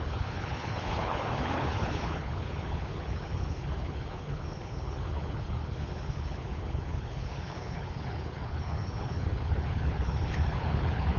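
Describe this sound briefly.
Jet engine noise at an airfield, a steady low rumble.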